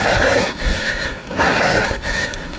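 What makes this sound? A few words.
breathing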